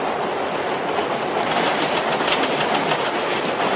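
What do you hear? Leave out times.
Subway car running on the rails, heard from inside the car: a steady rumble and rattle.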